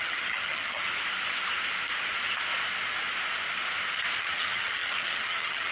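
A few faint, scattered clicks and taps of a hand tool on the plastic air cleaner cover of a Stihl 290 chainsaw as its two screws are undone, the sharpest about three and a half seconds in, over a steady hiss.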